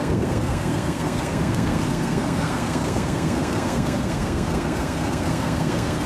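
Steady, loud noise of a fishing trawler's engine and deck machinery running, with wind on the microphone.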